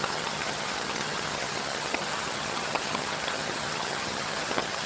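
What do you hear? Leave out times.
Rain falling on a creek pool: a steady hiss of rain and running water.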